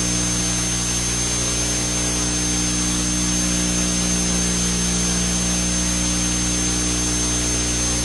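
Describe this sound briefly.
Steady electrical mains hum with a constant background hiss and a faint high-pitched whine: the noise floor of an otherwise empty soundtrack.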